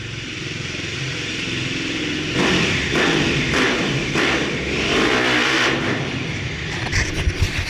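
Dirt bike engine revving in a string of short throttle blips, roughly one to two a second, inside an empty concrete building, with a few heavy thumps near the end.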